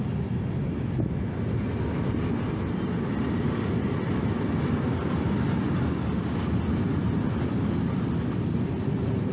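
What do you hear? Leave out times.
Freight train of flat wagons loaded with steel sections rolling steadily past at close range, a continuous loud rumble of wheels on rail. A faint high wheel squeal comes in now and then.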